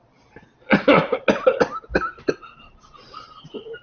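A man coughing several times in quick succession, then some fainter sputters, while eating very spicy ramen noodles.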